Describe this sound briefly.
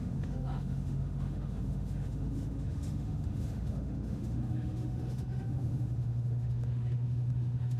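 Vehicle engine and road noise heard from inside a moving vehicle.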